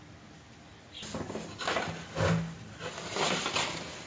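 Handling noise on a wooden work board: a few light knocks and rustles, starting about a second in.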